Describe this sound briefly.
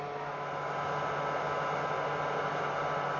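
JR Hokkaido 711 series AC electric multiple unit pulling out of the station: a steady electric hum and whine from its equipment.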